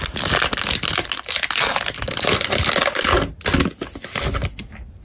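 Foil wrapper of a trading card pack being torn open and crinkled: a dense crackle for about three and a half seconds that thins out and stops near the end.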